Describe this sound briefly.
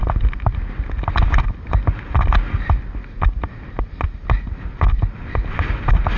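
A horse's hoofbeats on grass.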